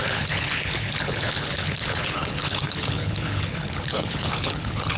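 Light rustling and scattered small clicks from a fishing net being handled as fish are worked free of its mesh by hand.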